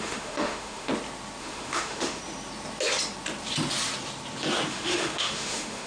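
A white paper watch box being opened by hand on a desk: one sharp knock as it is set down at the start, then faint, scattered clicks and rustles of paper flaps being folded open.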